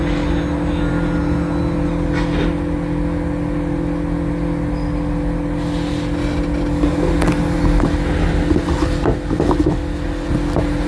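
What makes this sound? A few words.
tire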